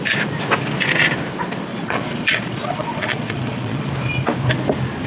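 Small steel flat-bar pieces clicking and tapping against metal tubing as they are set down and shifted into place, about eight light, irregular clicks.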